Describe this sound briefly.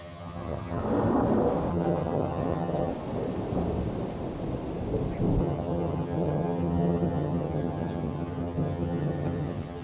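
Thunderstorm: steady rain.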